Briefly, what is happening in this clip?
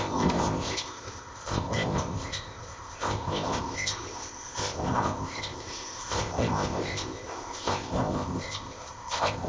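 Automatic welded wire mesh welding machine running in its production cycle.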